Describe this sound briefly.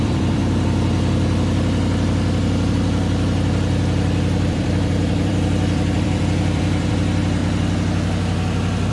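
1981 Chevrolet K10 4x4 pickup's engine idling steadily, heard from underneath the truck beside its exhaust pipes.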